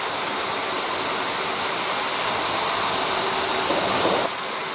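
Gas torch flame hissing steadily while heating a steel hex key for heat treating. About two and a half seconds in, a louder, higher hiss joins it and cuts off suddenly about two seconds later.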